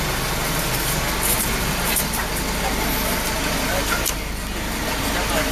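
Steady low rumble of an idling vehicle engine under the murmur of voices in a crowd, with one sharp click about four seconds in.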